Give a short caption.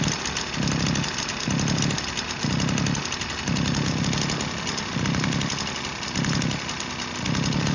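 Echo 315 brush cutter's two-stroke engine running.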